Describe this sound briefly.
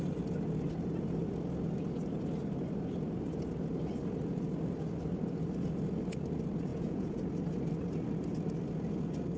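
Steady drone of jet engines and rushing air, heard inside an airliner cabin in flight.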